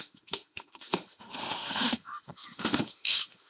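A cardboard case being opened by hand: a stretch of tearing, like tape or cardboard ripping, about midway, among scattered clicks and knocks of handling.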